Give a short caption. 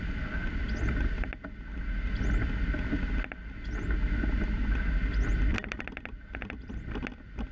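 Car driving on a rain-wet road, heard from inside the cabin: low engine and tyre rumble with a watery tyre hiss. Frequent sharp, irregular rattling clicks run over it.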